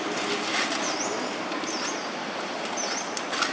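A bird repeating a short high chirp that dips and rises, five times, over steady outdoor background noise. A few sharp snaps come about half a second in and near the end.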